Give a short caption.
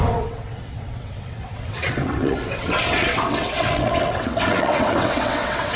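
Tank toilet flushing.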